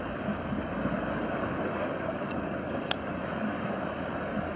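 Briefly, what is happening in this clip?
A ship's engine hums steadily in the distance.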